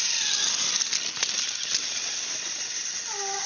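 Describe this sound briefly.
Battery-powered Trackmaster toy train running along plastic track, its small motor and gears giving a steady whirring rattle.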